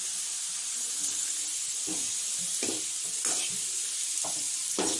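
Onions and spice masala frying in oil in a metal kadhai, a steady sizzle. A steel ladle stirs them, scraping and knocking against the pan several times in the second half; the sharpest knocks come about three and four and a half seconds in.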